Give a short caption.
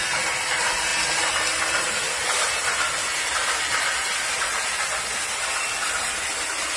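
Battery-powered toy trains running on plastic track: a steady, hissing whir of their small motors and wheels.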